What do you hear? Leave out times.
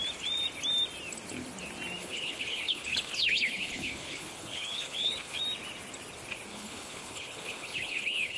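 Songbirds chirping and trilling: many short, quick phrases and repeated rising chirp figures over a light hiss.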